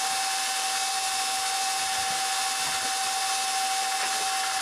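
KitchenAid stand mixer running steadily, its motor giving a constant whine as the flat paddle beats creamed butter, sugar and egg into cookie batter in the steel bowl.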